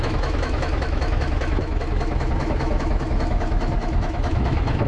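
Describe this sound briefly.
Fishing boat's engine running steadily at idle.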